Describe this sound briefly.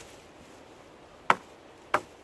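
Hatchet chopping wood.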